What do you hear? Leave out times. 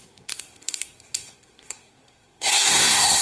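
INGCO 500-watt corded electric drill running free, switched on in many short trigger blips that spin the motor up and let it wind down.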